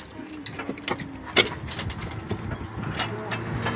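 A truck's drum-brake shoe being handled and fitted by hand: a few sharp metal clinks and knocks, the loudest about one and a half seconds in.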